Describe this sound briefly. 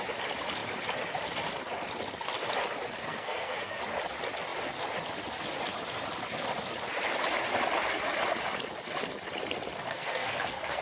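River water flowing and rushing steadily.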